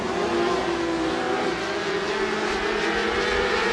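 A field of micro midget sprint cars with 600cc motorcycle engines running hard together at racing speed, several high-revving engine notes overlapping and wavering in pitch as the cars race.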